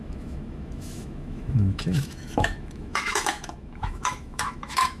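Hands handling Pokémon trading cards and their packaging: quiet at first, then from about halfway a quick run of sharp clicks and clinks, several a second.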